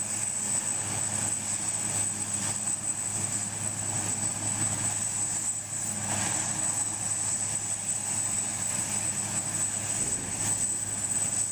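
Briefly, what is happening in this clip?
Eurocopter Super Puma helicopter running on the ground with its main rotor turning, waiting to take off: a steady, high turbine whine over the rotor and engine noise.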